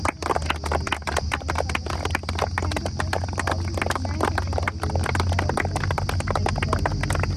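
A rapid, irregular run of sharp clacking knocks, several a second, over a steady high hiss.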